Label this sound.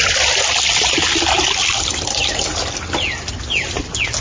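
water splashing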